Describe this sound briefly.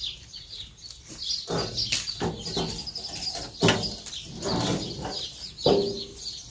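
Small songbirds chirping and singing throughout.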